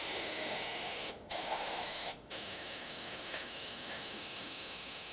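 Pneumatic undercoating spray gun with a long wand spraying Fluid Film rust inhibitor, tinted black, inside a truck fender. It gives a steady hiss of air and spray that breaks off briefly twice, about one and a half and two and a half seconds in.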